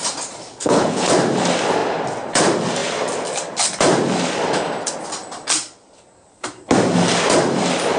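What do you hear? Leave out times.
Rifle fire from a firing line, among it the M1 Garand in .30-06.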